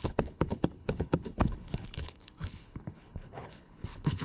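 Papers and bags rustling and crinkling as items are rummaged and pulled out of a cardboard box: a quick run of crinkles and clicks at first, sparser after, then a few louder knocks near the end.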